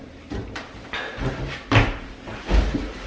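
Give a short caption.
Scattered knocks and thumps as a man walks up and leans his hands on a wooden tabletop.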